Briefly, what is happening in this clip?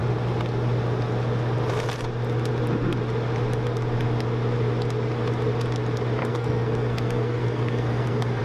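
Chocolate enrobing machine running steadily: a constant low hum from its motor, pump and belts, with the rush of the air blower that blows excess chocolate off the coated eggs. A few brief clicks sound over it.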